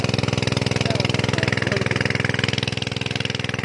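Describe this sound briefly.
An engine running steadily at a constant speed, an even drone that does not rise or fall.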